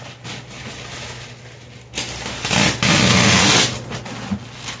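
Styrofoam packing insert scraping and rubbing against the carton as it is pulled out of the LED grow light's box: soft rustling at first, then a loud, even scrape lasting just under a second about three seconds in.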